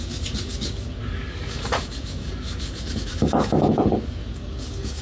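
Scraping crusted dirt off the housing of a used power steering gearbox: a soft, steady rubbing and scratching, with a single click about two seconds in and a short burst of quicker, louder strokes just past the middle.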